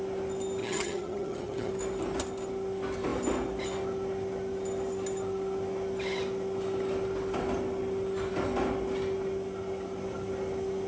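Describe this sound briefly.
Steady electric machine hum under irregular metallic clinks and knocks as steel bolt blanks are handled and set into a machine's die fixture.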